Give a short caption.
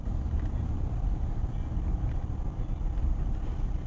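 Steady road and engine rumble inside a moving Chevrolet car's cabin, with a few faint clicks.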